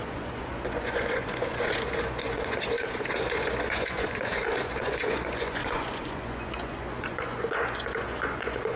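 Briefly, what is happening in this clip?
Lemon halves twisted and pressed by hand on a plastic citrus reamer set on a glass jar: continuous squishing and rubbing with frequent small plastic clicks and knocks.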